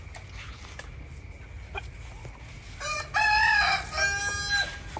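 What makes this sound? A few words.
rooster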